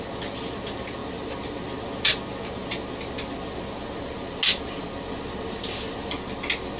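A few separate sharp clicks and taps of small metal parts and a screwdriver being handled while a mini lathe is put together, the loudest about halfway through, over a steady faint hiss.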